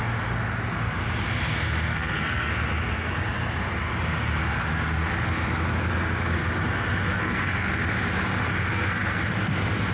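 John Deere 6210R tractor's turbocharged six-cylinder diesel engine running steadily under load as it pulls a five-furrow reversible plough, gradually getting louder as the tractor approaches.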